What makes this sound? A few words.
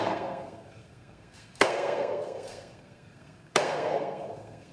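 crack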